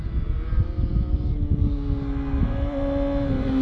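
Honda CBR600RR's inline-four, fitted with an Arrow Indy race full exhaust system, approaching under power. Its engine note grows steadily louder, holding a fairly even pitch that steps a few times.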